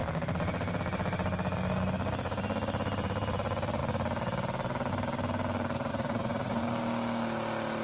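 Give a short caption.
Modified Farmall pulling tractor's engine at full throttle, dragging a weight-transfer sled.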